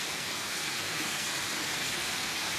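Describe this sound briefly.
Heavy hailstorm.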